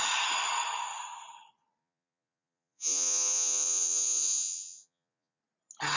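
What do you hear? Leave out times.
A woman taking slow deep breaths.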